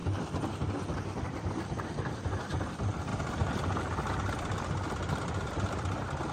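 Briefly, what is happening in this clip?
Jaw crusher running and breaking rocks: a continuous heavy rumble packed with rapid cracks and knocks of stone being crushed.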